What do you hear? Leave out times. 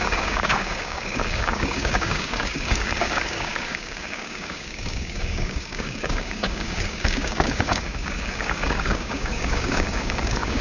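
Kona Process 153 mountain bike ridden along dirt singletrack: tyres rolling over dirt and roots, with the chain and frame rattling.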